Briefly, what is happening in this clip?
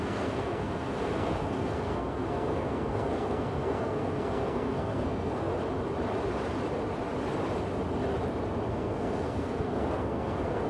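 Express train running at speed over a steel truss bridge: a loud, steady rumble of wheels on rails, heard close to the track.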